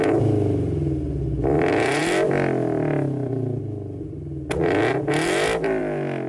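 Scion FR-S flat-four engine revved repeatedly through a catless, nearly straight-piped exhaust with a pop-and-flame tune. The revs climb and drop several times, with sharp pops from the exhaust, the loudest crack about four and a half seconds in.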